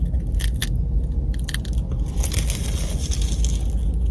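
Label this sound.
chewing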